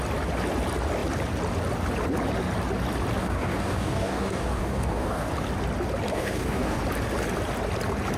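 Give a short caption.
Creek water rushing steadily over a shallow riffle, heard close to the water's surface.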